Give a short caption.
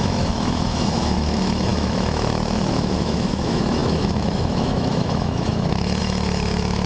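Racing go-kart's small engine running hard through laps.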